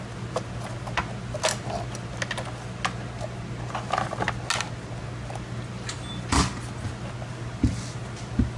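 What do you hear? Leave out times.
Scattered light plastic clicks and taps as parts at the front of a 3D-printed Subaru EJ20 boxer engine model are handled.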